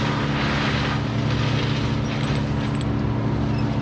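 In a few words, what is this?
chainsaw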